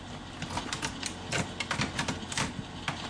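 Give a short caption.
Channel-lock pliers gripping and wrenching an aluminum heat sink loose from a CRT TV's circuit board: a fast, irregular run of sharp metallic clicks and snaps.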